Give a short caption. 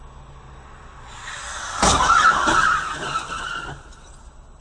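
Car tyres skidding.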